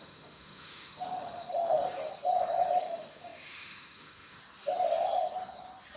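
A bird cooing in low, drawn-out notes, each about a second long, in two pairs with a pause between, over a faint steady high-pitched whine.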